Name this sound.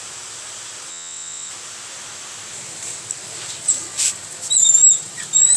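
puppy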